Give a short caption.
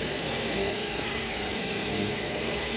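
CNC vertical machining centre milling a polyethylene worm screw.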